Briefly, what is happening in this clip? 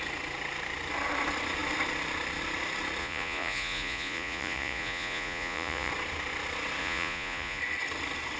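Four-stroke kart engine running at racing speed, heard from a camera mounted on the kart, with road noise.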